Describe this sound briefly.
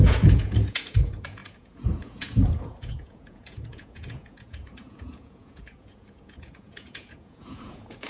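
Screwdriver working the screws of a plastic wall outlet: scattered light clicks and taps of the metal tip in the screw heads and the outlet being handled.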